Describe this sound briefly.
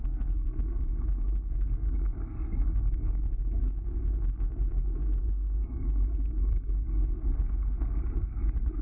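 Steady rumble of a dog scooter's tyres rolling over a gravel road, with wind buffeting the microphone and a constant patter of small rattles and clicks.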